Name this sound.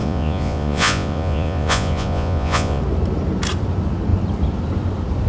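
rifle drill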